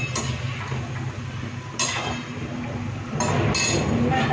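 Metal slotted spoon clinking and scraping against a steel kadhai as frying thekua are turned and lifted out of the bubbling oil. There are several sharp clinks, the loudest near the end, over a steady frying sizzle.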